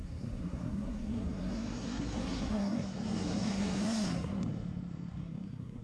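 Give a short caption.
Honda Rebel motorcycle engine accelerating.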